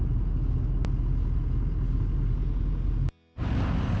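Steady low rumble of a pickup's 6.0 diesel engine, heard from inside the cab. It breaks off for a moment about three seconds in, then picks up again.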